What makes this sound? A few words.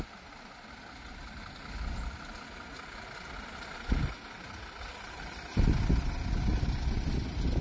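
truck engine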